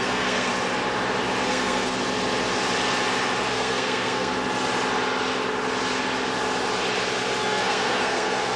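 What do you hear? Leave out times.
Deutz-Fahr PowerLiner Climber combine harvester running steadily while harvesting, a constant drone of engine and threshing machinery with several held tones.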